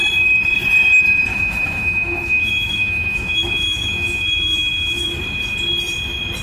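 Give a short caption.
Freight train cars rolling past with the wheels squealing against the rail in several high, steady tones over a rumble and a fast clicking of wheels on the track.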